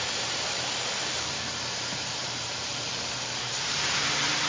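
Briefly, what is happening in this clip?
Mytee Lite 8070 carpet extractor's vacuum motor running steadily, with a low hum that cuts out and back in several times.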